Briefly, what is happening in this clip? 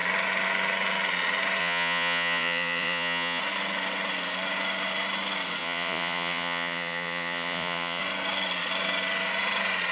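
Dapol Classic TARDIS console toy running: a steady hum whose pitch wavers up and down over and over.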